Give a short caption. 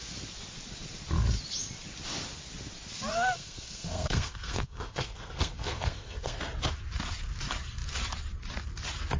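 Wild boars grunting in short low bursts, with a few birds chirping.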